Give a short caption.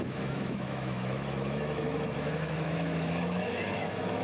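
Jeep Wrangler engine running off-road, its pitch rising and falling as it is revved, with people's voices over it.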